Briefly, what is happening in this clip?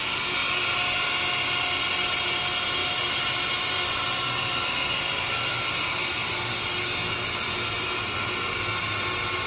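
Reid 2-C surface grinder running, its grinding wheel spinning free on the spindle.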